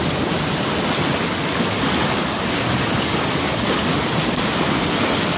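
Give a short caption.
A small river rushing over stones and through rapids: a steady rush of flowing water.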